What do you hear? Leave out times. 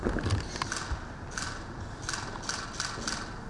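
Camera shutters clicking in quick runs, with low voices murmuring in a large hall.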